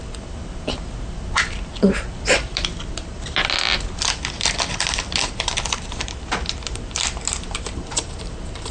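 Small plastic toy capsules clicking and snapping as they are twisted open by hand, with scattered light taps of tiny plastic charms set down on the tabletop and a short burst of handling noise about three and a half seconds in.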